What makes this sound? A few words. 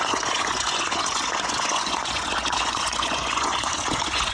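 water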